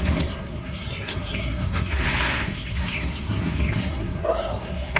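Outdoor ambience with a low steady hum and a few short, high, falling bird chirps, plus a soft rustle about two seconds in.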